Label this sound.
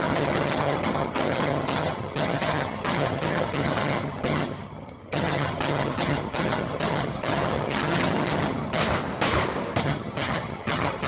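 mortar firecracker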